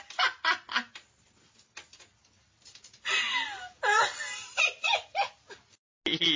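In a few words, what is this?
laughter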